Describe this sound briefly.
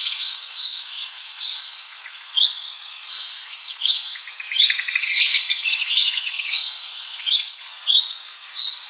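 Small songbirds chirping and singing.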